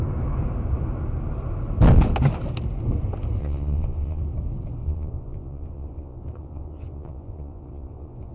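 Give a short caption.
Dashcam audio of cars on the road.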